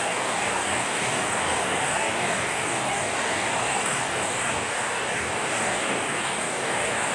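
Water gushing out of a concrete culvert outlet and churning into a channel: a steady, even rush of water with no breaks.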